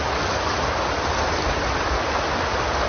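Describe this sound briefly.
Shallow creek water flowing and rippling steadily over the stream bed.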